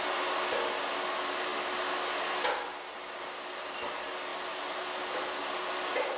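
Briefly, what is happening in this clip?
Evolution electric concrete saw starting up and cutting dry through an old concrete slab, a steady loud grinding whine of the abrasive blade in concrete.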